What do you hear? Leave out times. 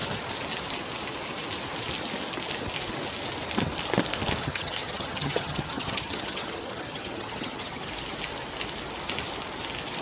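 Steady rain.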